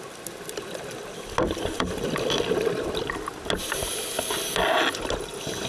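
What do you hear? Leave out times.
Scuba breathing heard underwater: several hissing inhalations through a regulator and gurgling bursts of exhaled bubbles, with a few sharp clicks.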